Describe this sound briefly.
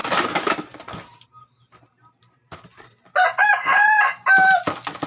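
A rooster crowing.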